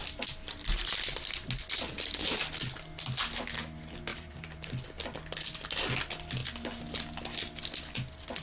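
Foil wrapper of a Bowman Chrome baseball card pack crinkling and tearing as hands rip it open: a dense run of sharp crackles that eases off briefly around three and a half to four and a half seconds in.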